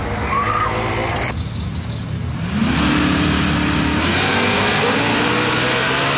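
Drag-racing car engines running loud at the starting line. About two and a half seconds in one engine revs up quickly and holds high and steady, then the noise grows rougher and louder as the cars launch.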